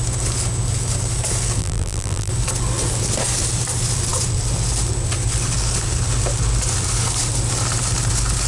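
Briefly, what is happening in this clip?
Hamster rustling a paper tissue and scrabbling in its cage bedding: light, scattered rustles and small clicks over a steady low hum.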